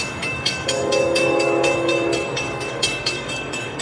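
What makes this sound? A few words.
crossing bell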